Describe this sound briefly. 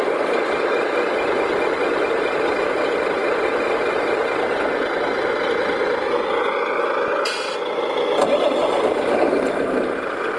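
Radio-controlled scale Mercedes Zetros 6x6 dump truck making a steady truck-engine sound as its tipper body raises.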